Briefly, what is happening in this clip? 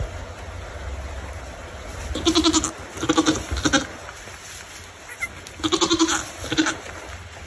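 Nigerian Dwarf goats bleating.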